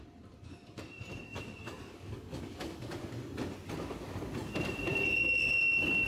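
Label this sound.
train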